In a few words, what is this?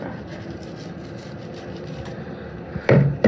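knock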